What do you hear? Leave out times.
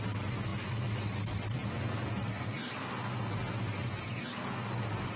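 1967 Pontiac GTO's 400 V8, with a mild cam and twin Edelbrock four-barrel carburettors, running.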